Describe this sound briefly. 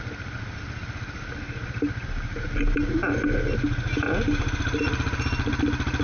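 A quad (ATV) engine idling steadily.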